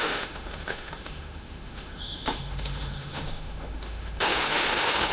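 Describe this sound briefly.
Brown paper wrapping crinkling and rustling in several bursts as a parcel is untied and unwrapped.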